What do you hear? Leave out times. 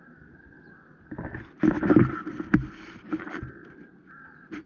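Rustling and scraping handling noise as the scoped air rifle is moved and aimed, in two spells with a quieter stretch between.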